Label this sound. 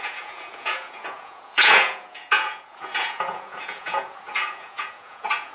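sheet metal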